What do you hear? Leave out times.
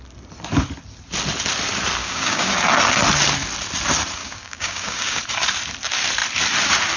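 Plastic bubble wrap crinkling and rustling as it is handled and pulled off a glass bottle.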